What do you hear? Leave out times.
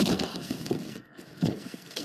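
Irregular scrapes, rustles and knocks, like a phone being handled with things rubbing against its microphone.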